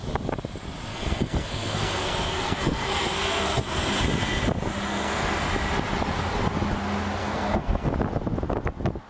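Strong gusting wind buffeting the microphone, with a vehicle running steadily on the road below through most of it, fading out near the end.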